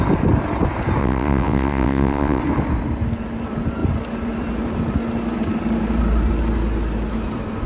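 Wind on the microphone and road noise from a bicycle riding down a lane, giving way about a third of the way in to the steady low hum of a car engine close by.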